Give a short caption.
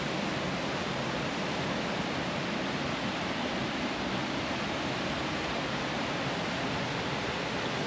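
Waterfalls cascading over sandstone ledges into pools: a steady, even rush of falling water.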